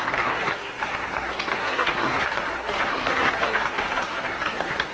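Audience applauding, recorded on a VHS camcorder.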